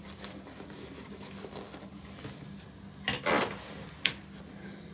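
Handling noise from an Oxford-fabric motorcycle thigh bag and an office chair: quiet rustling of the fabric, then a louder rustle and scuff a little over three seconds in as the wearer gets up from the chair, and a single sharp click just after.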